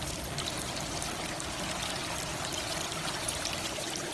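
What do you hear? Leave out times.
Small creek running and splashing down a short rocky cascade.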